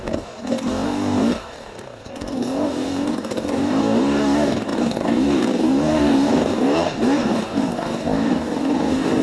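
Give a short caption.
KTM 300 two-stroke dirt bike engine revving up and down under load as the bike climbs a rutted dirt trail, its pitch rising and falling with the throttle and dropping off briefly several times where the throttle is shut.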